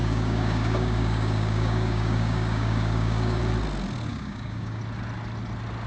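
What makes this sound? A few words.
skid steer engine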